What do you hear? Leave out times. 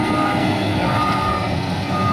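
Caterpillar 120K motor grader in reverse.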